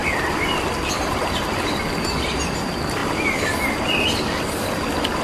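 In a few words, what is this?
birds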